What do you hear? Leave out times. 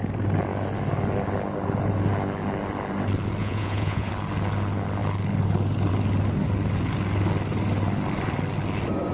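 UH-1Y Venom helicopter running on the ground and lifting off, its twin turbine engines and four-blade main rotor making a steady heavy thrum with a thin turbine whine above it. The sound shifts abruptly several times where the shots change.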